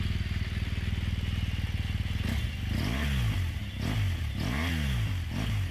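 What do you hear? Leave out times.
BMW R1200GS Adventure's boxer twin on its stock exhaust, starting and settling into a steady idle.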